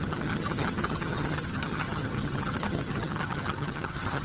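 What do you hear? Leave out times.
Rain falling steadily, a dense even hiss of drops on surfaces.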